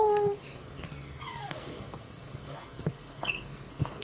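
A girl's voice holding one short, steady note at the start, not words, followed by a single sharp click about three seconds in.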